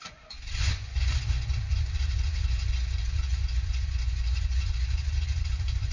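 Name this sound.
car engine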